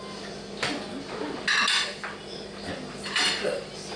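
Cutlery clinking against plates during a meal: a few short, sharp clinks, the loudest cluster about two seconds in and another a little after three seconds.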